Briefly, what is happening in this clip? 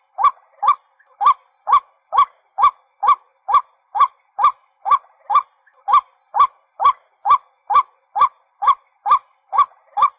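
White-breasted waterhen calling.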